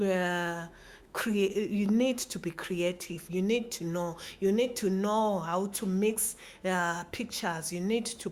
Makokoba, NGZ, Studio of the painter Nonhlanhla Mathe, Bulawayo, Zimbabwe - Priscilla Sithole - men, women, film and technical jobs….
Priscilla Sithole, pioneering women filmmaker in Bulawayo, here tells her story how she first encountered a movie-camera on one of the tours with Amakhosi Productions to Switzerland, and how life took off from there… today, Priscilla is most dedicated to the task of passing on her skills to young women through her Ibhayisikopo Film Project:
We are in the Studio of the painter Nonhlanhla Mathe, and you can here much of the activities in the other studios and the courtyard of the National Gallery… a conversation with our host, Nonhlanhla will follow…